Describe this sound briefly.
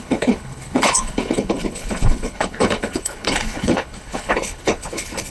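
Hand tools working on a dirt bike's muffler outlet: tin snips clicking and cutting back bent metal.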